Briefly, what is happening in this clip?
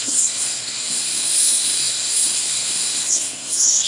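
Jeweler's handheld soldering torch hissing steadily as it heats a sterling silver pendant to flow solder onto its prongs, swelling louder in brief surges a few times.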